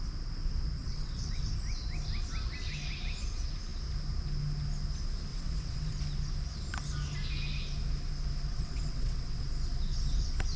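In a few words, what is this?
insects and bird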